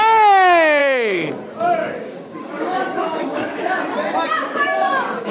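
A loud, drawn-out yell from one voice, its pitch rising briefly and then sliding down over about a second and a half, followed by the chatter of a crowd in a large hall.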